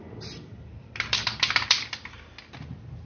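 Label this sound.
spray can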